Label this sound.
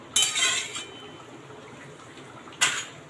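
cooking pan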